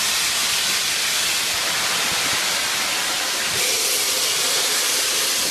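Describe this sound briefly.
LNER A3 Pacific steam locomotive Flying Scotsman hissing loudly as steam pours out around its front end.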